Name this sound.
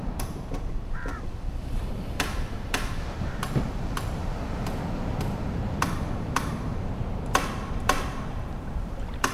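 clicks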